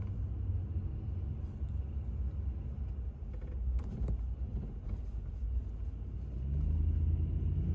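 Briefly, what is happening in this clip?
Car driving along a street.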